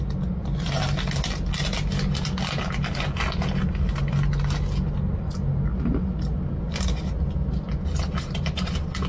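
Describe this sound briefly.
A small snack pouch crinkling and crackling in the hands as it is pulled open and handled.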